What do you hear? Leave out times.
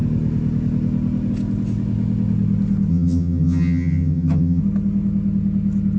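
Subaru Impreza WRX STi Type R's 2-litre turbocharged flat-four idling steadily through a Group A replica exhaust, just after a cold start on a near-freezing morning.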